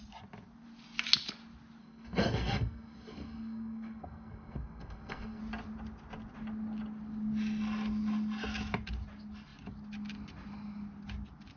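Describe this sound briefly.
Spring-loaded solder sucker (desoldering pump) working molten solder off a relay's pins on a circuit board: a few sharp snapping clicks and short bursts of noise, with quieter rubbing and handling between them, over a faint steady hum.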